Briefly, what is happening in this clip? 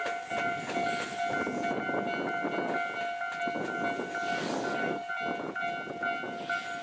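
Japanese level-crossing warning bell ringing on and on in a rapid, even ding, while Tobu electric commuter trains run past with a rumble and the clatter of wheels over rail joints.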